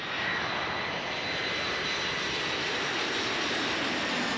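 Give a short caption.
Jet airliner passing close.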